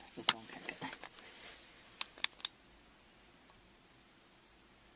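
Fingers handling a wet pebble in gritty soil: soft scrapes and small taps, then three sharp clicks in quick succession about two seconds in.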